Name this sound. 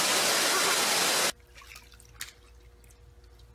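capybara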